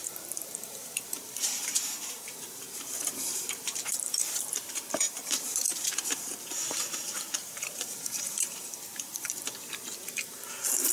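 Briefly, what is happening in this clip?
Eating at a table: chopsticks click against dishes, with chewing and breathing.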